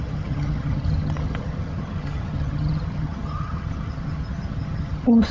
Taizoin, zen garden, Kyoto - seven stones and white sand, eight stones and black sand
graveled ocean
mute in his reality fragments
- analogue melancholy -
Kyoto Prefecture, Japan, 4 November